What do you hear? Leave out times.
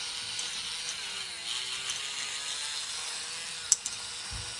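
K'NEX ball machine running: small battery-driven lift motors whir through plastic gears and chains while balls click and rattle along plastic track.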